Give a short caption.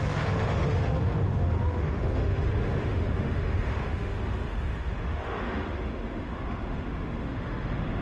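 Southwest Boeing 737 twin jet engines at takeoff thrust during the takeoff roll.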